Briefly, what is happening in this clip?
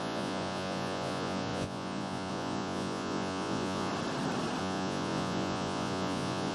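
The steady rush of white water pouring down the stepped rock cascades of Liffey Falls, heard close up, with a few brief clicks over it.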